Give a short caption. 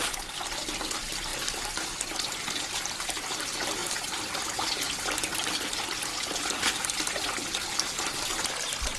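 Water running with a steady trickling, splashing flow.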